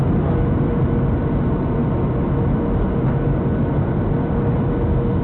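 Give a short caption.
Jet airliner cabin noise from a Boeing 737 coming in to land: a steady rush of engine and airflow noise with a faint, slowly sinking whine.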